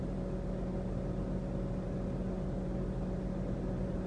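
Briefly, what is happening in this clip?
A steady low machine hum, one even drone with fainter higher tones above it.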